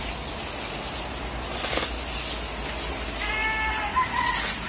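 A single animal call, one held note of about half a second with several even overtones, about three and a half seconds in, over a steady low hum.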